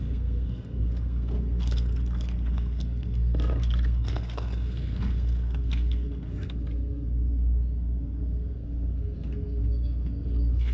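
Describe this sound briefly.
Steady low rumble of wind on the microphone, with scattered bursts of rustling and crackling.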